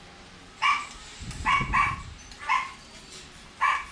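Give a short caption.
A dog barking repeatedly: about a dozen short, high barks in quick clusters of one to three.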